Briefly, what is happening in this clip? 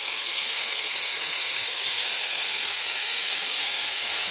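Flame spray-welding gun hissing steadily, an even high rush of gas and flame, as it builds up metal on a worn hydraulic screw shaft turning in a lathe.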